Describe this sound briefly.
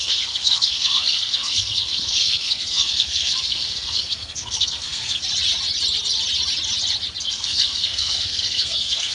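A dense, continuous chorus of many small birds chirping in trees.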